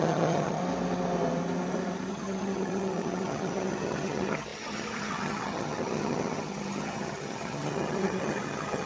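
Electric blender running, grinding melon seeds (wrewre) with water into a paste. Its motor makes a loud, steady hum that dips briefly about four seconds in.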